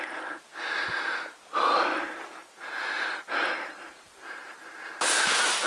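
Fast, heavy breathing of a man tired from wading through a marsh, breaths coming every half second or so. About a second before the end a louder steady rustle sets in.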